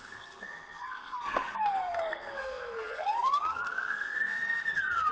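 Police car siren wailing, its pitch sweeping slowly up and down in a repeating cycle of about three and a half seconds.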